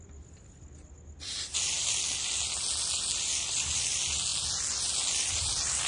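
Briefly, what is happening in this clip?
Crickets trill steadily.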